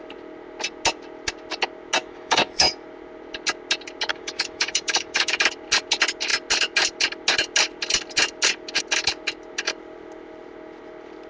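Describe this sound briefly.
Scattered clicks and knocks of hand tools and metal parts being handled.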